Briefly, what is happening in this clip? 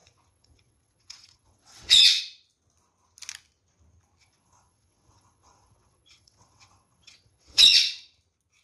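Red-fronted kakariki parakeets picking and cracking seeds in a feeder tray: scattered soft clicks and rustles.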